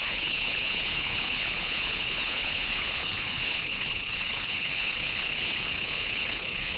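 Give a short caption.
Steady, loud rushing noise of a motorcycle ride at road speed: wind and engine noise on a low-quality camera microphone, with a harsh hiss.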